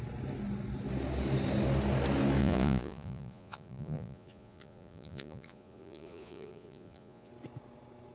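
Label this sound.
vehicle engine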